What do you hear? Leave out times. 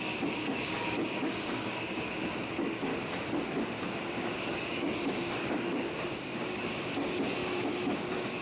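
An electric commuter train moving through the platform.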